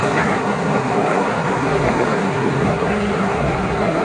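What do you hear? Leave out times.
Excavator engine running steadily while its bucket and thumb scrape and knock against wood and sheet-metal demolition debris.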